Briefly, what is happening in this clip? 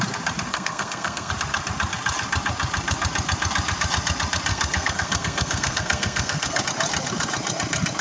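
Two-wheel hand tractor's single-cylinder diesel engine running under load as it pulls a plough, a rapid, even chugging.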